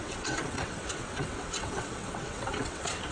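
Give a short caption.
A toy tow truck's hand-cranked winch reeling in a rusted steel toy plane by its cord: faint, irregular clicks and ticks.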